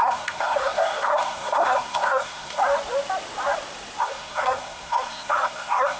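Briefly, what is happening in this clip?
Distant hare hounds baying in quick, overlapping yelps as they work the scent trail the hare left, with a few short lulls.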